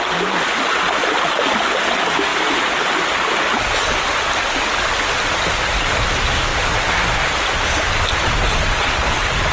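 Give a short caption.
Shallow stream running over rocks, a steady rush of water.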